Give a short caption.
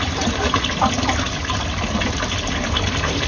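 Water trickling steadily from a pipe into a shallow cement tank where geese are bathing.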